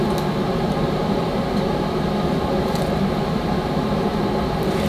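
Steady room tone: an even hiss with a low hum, and no distinct events.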